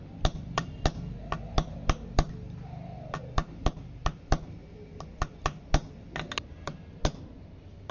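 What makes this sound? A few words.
hammer tapping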